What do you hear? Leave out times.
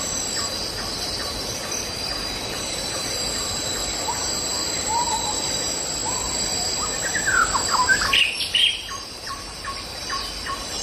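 Recorded nature soundscape of insects and birds.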